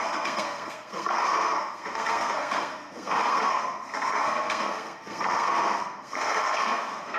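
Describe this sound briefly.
Cable machine's pulley and weight stack working through glute kickback reps.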